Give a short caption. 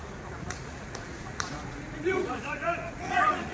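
Players' voices calling on an outdoor football pitch, fainter than the nearby sideline talk, over steady outdoor background noise.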